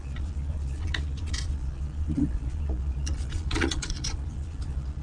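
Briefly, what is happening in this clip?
Scattered light clicks and scrapes of a hand screwdriver working a screw into a mobility scooter's plastic tiller console.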